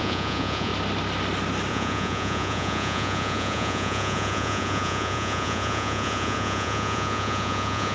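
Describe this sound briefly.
New Holland 3630 tractor's diesel engine running steadily, driving a PTO water pump, mixed with the rush of water gushing from the pump outlet into the channel. A steady high whine sits over the engine's low hum.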